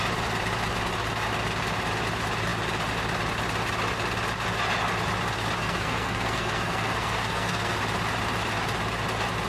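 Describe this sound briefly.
Powerscreen mobile screening plant running steadily: a constant low diesel-engine drone with machinery and conveyor noise over it, unchanging throughout.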